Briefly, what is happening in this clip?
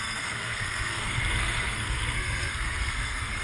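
Wind buffeting the GoPro's microphone and the hiss of edges scraping over packed snow during a downhill run.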